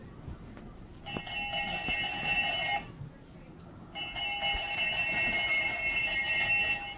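Bells clamoring in two long bursts of steady ringing, the first starting about a second in and lasting under two seconds, the second starting about three and a half seconds in and lasting about three seconds.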